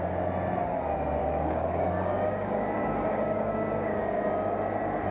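UAZ-469 off-roader's engine running hard at steady revs as it pushes through deep mud, with a higher whine riding over the engine note.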